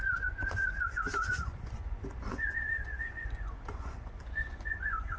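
A person whistling three short phrases, each a high held note that slides down with a wavering trill, a second or so apart.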